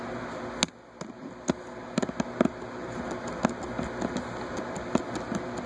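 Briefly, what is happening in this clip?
Small precision screwdriver backing tiny screws out of a Samsung Galaxy S phone's plastic back frame: scattered light clicks and ticks over a steady background hum.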